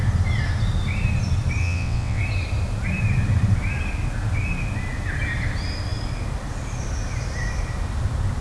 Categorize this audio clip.
Soundscapes > Nature